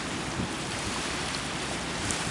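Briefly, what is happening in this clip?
Water rushing and splashing at an 81-metre motor yacht's bow wave, mixed with wind on the microphone.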